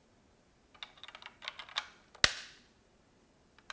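Hard plastic parts of a Playmobil toy spaceship clicking as it is handled: a quick run of small clicks, then one loud, sharp snap about halfway through with a short fading tail. One more single click comes near the end.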